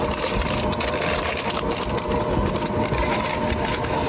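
Steady rushing noise of an airliner cabin with a faint steady hum, and crackling rustles of food packaging close to the microphone.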